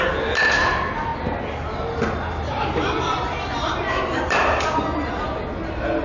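Two sharp cracks about four seconds apart, each with a short metallic ring: an aluminium baseball bat striking pitched balls in a batting cage.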